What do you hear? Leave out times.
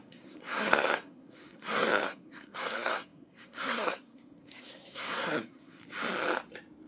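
Chunks of bulk cornstarch being chewed.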